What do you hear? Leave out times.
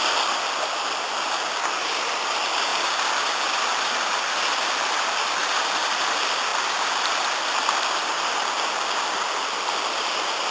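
Afon Artro, swollen after heavy rain, rushing fast through the woods.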